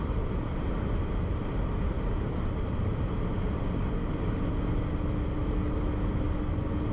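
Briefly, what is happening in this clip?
Steady road noise of a car at highway speed, heard from inside the cabin: a constant low rumble of tyres and engine with no breaks.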